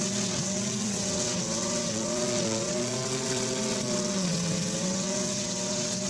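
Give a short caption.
Gas-powered two-stroke string trimmer running at high throttle while cutting tall grass and weeds. Its engine pitch sags and recovers over and over as the line meets thick growth.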